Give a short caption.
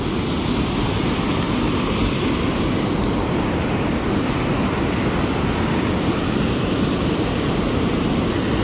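Steady rush of river water pouring over a low-head dam and churning against the wall below it.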